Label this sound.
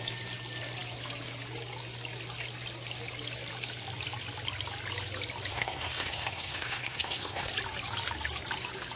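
trickling water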